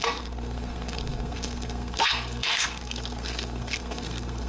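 Large metal spoon scooping and scraping through ground beef with green beans in a stainless steel pan: one short scrape just after the start, then two more a little past two seconds in.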